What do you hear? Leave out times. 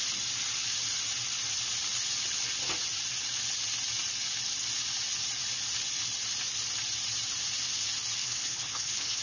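Raw pork belly slices sizzling in a hot nonstick frying pan.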